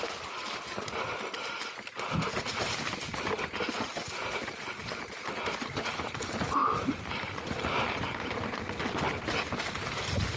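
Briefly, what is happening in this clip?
Mountain bike rolling down a rocky, loose-stone singletrack: tyres crunching over stones and the bike rattling and clattering in irregular knocks.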